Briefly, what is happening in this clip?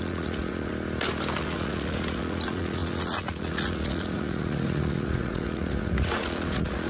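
Small petrol engine driving the highbanker's water pump, running steadily at a constant speed, with scattered clicks and knocks over it.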